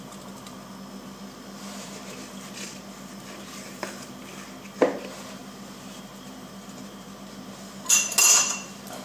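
Silicone spatula knocking and scraping against a stainless steel mixing bowl as soft cookie dough is divided into it: a faint tap about three and a half seconds in, a sharp knock a second later, and a louder ringing metallic clatter near the end.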